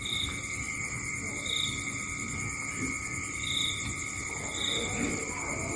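Night insects trilling steadily and faintly, with a short high chirp repeating every second or two over a low rustle.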